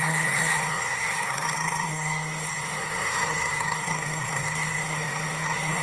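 Jensen Micro-Dial key code machine's motor running with a steady hum while its rotary cutter cuts a depth notch into a B86 ignition key blank; the cutting noise swells twice, about half a second in and again around three and a half seconds in.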